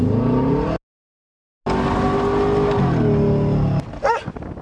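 Subaru Legacy's boxer engine running under way, heard from the driving car, with a brief dropout of the sound about a second in and the engine note falling in pitch around three seconds in as it eases off. Near the end the engine sound stops and a dog barks twice.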